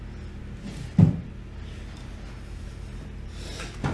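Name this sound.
drawer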